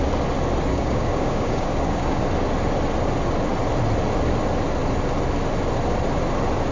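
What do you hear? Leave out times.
Steady low rumble of road traffic, with a few sharp clicks.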